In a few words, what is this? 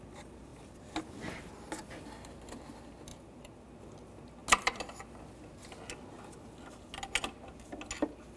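ratchet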